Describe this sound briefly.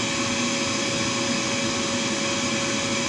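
A steady machine-like hum and hiss holding one fixed tone.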